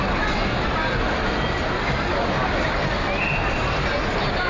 walking in the Store shopping district, Walking through the streets of many tourists, Binaural recording, Zoom H6+ Soundman OKM II
Shanghai, China, 23 November, 18:01